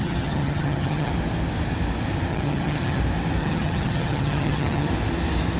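Diesel locomotive engine idling, a steady low drone.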